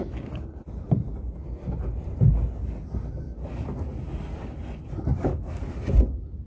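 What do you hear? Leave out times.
Rustling, scraping and irregular soft knocks of hands working under a car's carpeted rear parcel shelf, pulling at the sound-deadening padding beneath it.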